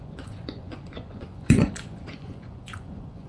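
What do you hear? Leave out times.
Close-miked chewing of crispy funchoza glass noodles with chicken: soft wet mouth clicks and small crunches.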